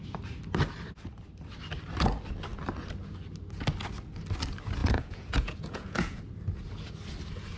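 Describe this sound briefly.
Cardboard shipping box being opened by hand: its plastic wrap torn and the flaps pulled open and folded back, giving irregular rustles, scrapes and sharp thumps.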